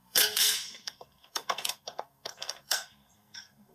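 A .177 Walther Reign PCP air rifle fires once, a sharp report about half a second in. A run of mechanical clicks and clacks follows as the side lever is worked to chamber the next pellet, ending in a sharper click near the three-second mark.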